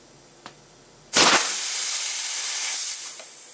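Homemade .565 calibre big bore air rifle firing a 500 grain lead slug on 450 psi high pressure air: a sudden sharp blast about a second in. A loud rush of escaping air follows for about two seconds, then fades to a fainter hiss.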